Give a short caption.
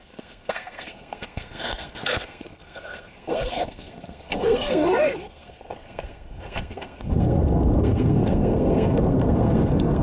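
Footsteps crunching through snow on lake ice at a hurried pace.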